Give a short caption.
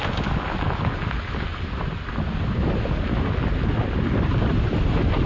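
Wind buffeting the microphone of a camera held out of a moving car's window, a heavy, gusting low rumble.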